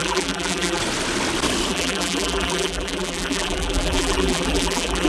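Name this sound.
waterfall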